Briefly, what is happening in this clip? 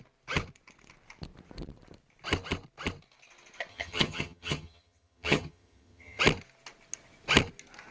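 Airsoft gunfire exchange.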